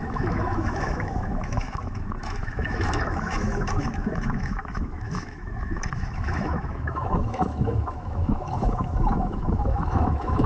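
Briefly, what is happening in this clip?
Underwater sound of a diver's camera in swell: low rumbling water surge and gurgling, with many scattered clicks.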